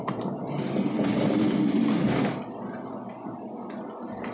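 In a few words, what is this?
room tone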